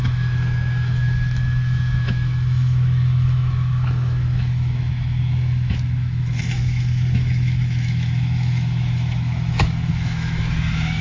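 A small engine running steadily at constant speed, a low even hum. Near the end a louder rushing noise takes over.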